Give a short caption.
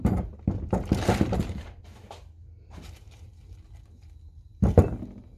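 Plastic bubble wrap crinkling and tearing as it is cut with scissors and pulled off a new electric starter motor.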